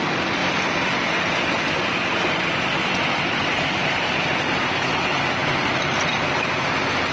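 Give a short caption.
John Deere 5075E tractor's diesel engine running steadily under load while its PTO-driven rotavator churns soil and chops banana plant debris, a continuous rumble with a clattering churn from the blades.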